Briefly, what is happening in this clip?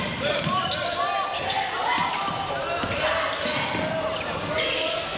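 Basketball game in a school gym: many players', coaches' and spectators' voices calling and talking over one another, with a basketball bouncing on the hardwood as it is dribbled, all echoing in the hall.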